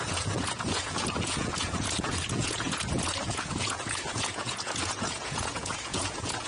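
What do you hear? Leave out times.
A pack burro walking on a gravel road, its hooves crunching in a quick, steady run of clicks, heard close up from its own pack saddle.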